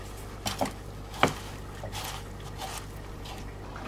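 Hands handling salted, thinly sliced raw potatoes in a wooden bowl: soft wet squishing with a few light clicks, the sharpest about one and a half seconds in.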